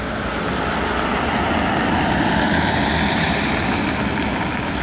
Sound effects > Vehicles
car sunny 09
engine, vehicle